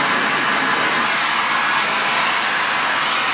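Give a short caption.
Hand-held electric heat gun running steadily, an even rush of blown air with a thin high whine over it.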